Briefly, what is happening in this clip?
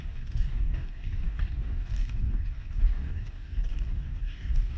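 Water rushing and splashing around a K1 racing kayak paddled through rough, choppy river water, with wind rumbling on the microphone.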